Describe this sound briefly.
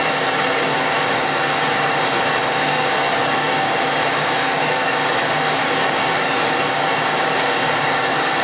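Colchester Master 2500 lathe running, with a carbide insert turning a steel bar: a steady machine hum with several even tones.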